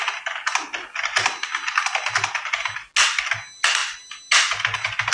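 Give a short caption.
Computer keyboard typing, faint.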